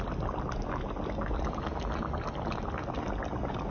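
Thick brinjal masala gravy simmering in a pan, bubbling with many small irregular pops.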